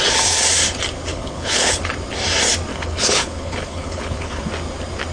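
A person slurping cold mixed noodles off chopsticks: four noisy slurps over about three and a half seconds, the first the longest.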